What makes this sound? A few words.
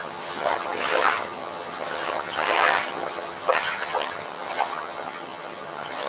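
water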